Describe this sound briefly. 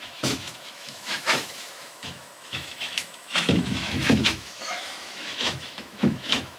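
Plastic sheeting crinkling and rustling in irregular bursts as it is pulled about and cut.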